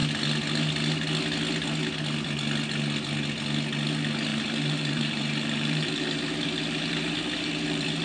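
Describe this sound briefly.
Engine of a 1930s classic car idling steadily.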